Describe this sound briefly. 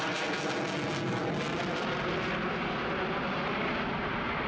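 Boeing F/A-18 Super Hornet's twin turbofan jet engines during a low flying-display pass, loud and steady.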